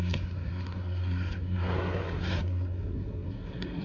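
A steady low motor-like hum drones throughout. Over it comes rustling from handling a fabric bag, loudest for about a second in the middle.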